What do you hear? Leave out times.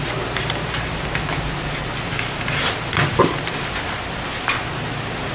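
Sheet of origami paper being folded and creased by hand: scattered crisp rustles and crackles.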